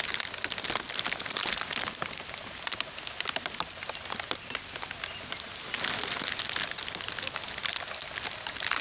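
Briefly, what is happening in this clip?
Rain pattering, with many sharp single drops ticking and a few louder hissing stretches.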